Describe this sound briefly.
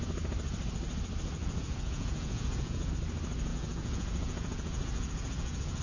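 Helicopter running steadily: a loud, constant engine-and-rotor drone with a steady high hiss over it.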